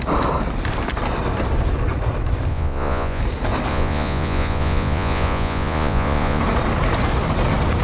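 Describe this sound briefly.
Wind rush on the mic and the rattle of a Scott Gambler downhill mountain bike running fast down a dirt forest trail, tyres rolling over dirt and a wooden slat section.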